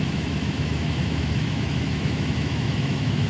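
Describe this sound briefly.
Pickup truck engine idling, a steady low hum.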